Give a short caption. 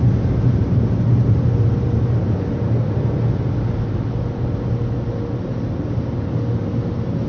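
Car wash tunnel dryer blowers running, heard from inside the car as it passes beneath them.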